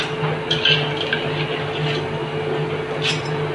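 Soaked rice and dal tipped from a steel bowl into a steel mixer-grinder jar: a faint wet slithering with a few light metal clicks, over a steady low hum.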